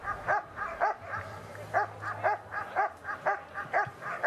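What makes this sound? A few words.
dog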